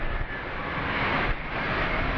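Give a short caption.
Jet airliner on landing approach passing close by.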